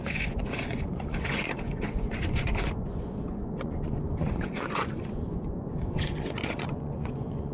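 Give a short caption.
Clicks, rattles and scrapes of a clear plastic tackle box being handled, bucktail jigs and hooks knocking against its compartments, in scattered clusters over steady low background noise.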